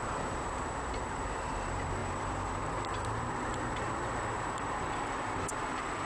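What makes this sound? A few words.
grandfather clock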